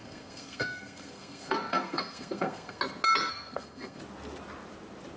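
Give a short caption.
Steel engine-mount bracket and bolts clinking and knocking as they are fitted and hand-started.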